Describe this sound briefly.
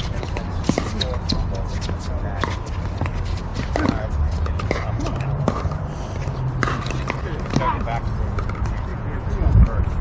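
Pickleball paddles striking the hard plastic ball: sharp pops scattered throughout, sometimes several in quick succession. Indistinct voices run underneath.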